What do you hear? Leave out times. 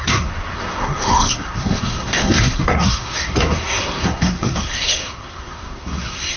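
Irregular knocks and scrapes of OSB roof sheathing and an aluminium ladder being handled overhead.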